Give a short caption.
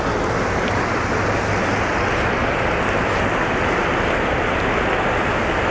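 River water running over rocks: a steady rushing.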